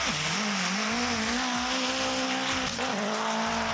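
Race-built Suzuki Samurai dirt drag truck running hard down a dirt strip. The engine note drops sharply at gear changes, about a third of a second in and again about three seconds in, then climbs back and holds high.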